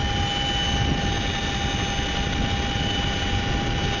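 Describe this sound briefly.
Boeing CH-47 Chinook's turbine engines and rotors heard from inside the cabin: a steady high whine over loud rushing noise.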